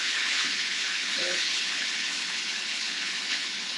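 Ground meat sizzling steadily in a frying pan as it is stirred with a wooden spatula.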